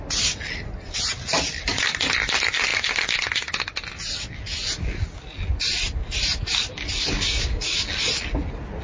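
Aerosol spray-paint can (Duplicolor Perfect Match) hissing in a run of short spray passes, laying down a light coat of base colour. The spraying is loudest from about one and a half to three seconds in.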